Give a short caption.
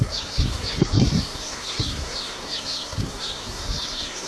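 Solitary mason bees buzzing and flying around a nest block of mud-capped tubes, with a dense, fast high-pitched flutter throughout. Scattered low thumps come and go.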